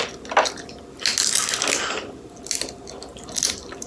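Close-up eating of crab legs: chewing crab meat and handling the shells, a scattered series of soft crunches and sharp clicks.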